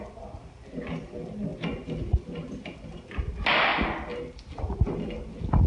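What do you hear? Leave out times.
Pet parrots moving about on a cargo net.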